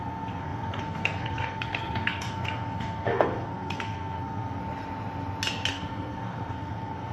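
Spanner and ratchet wrench clinking on the steel nuts and flange bolts of a rubber pump expansion joint as the bolts are tightened: scattered short metallic clicks and clanks, a few of them louder.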